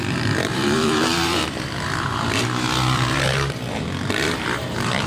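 Motocross dirt bike engines revving, several at once, their pitch rising and falling as the throttles open and close.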